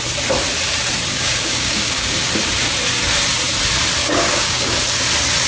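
Chopped chicken breast sizzling steadily as it goes into a hot frying pan of olive oil, onion and garlic. Three sharp clicks come from the utensil and board as the chicken is scraped in, about half a second in, near the middle and at the end.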